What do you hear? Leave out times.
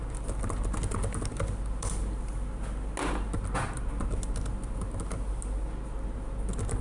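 Typing on a computer keyboard: a quick, uneven run of key clicks as a search is entered.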